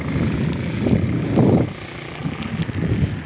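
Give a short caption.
Wind rushing and buffeting the microphone while riding a bicycle.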